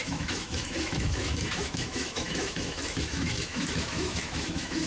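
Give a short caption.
A large screwdriver turning a screw into a Solex 34 PICT carburetor body, running it in until it bottoms out: a steady run of small metal clicks and scrapes.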